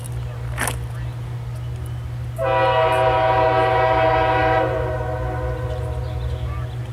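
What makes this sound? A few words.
train horn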